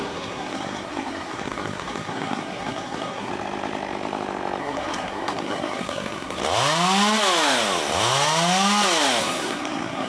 Soundscapes > Other
Stihl chainsaw
Crew from Malamute Tree Services uses a chainsaw to remove branches from a May tree at a residence in the Riverdale neighbourhood of Whitehorse, Yukon. Sounds include both idling and intermittent sawing. Recorded on handheld Zoom H2n in stereo on August 26, 2025.